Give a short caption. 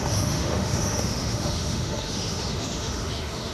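Outdoor ambience of small birds chirping with crows cawing.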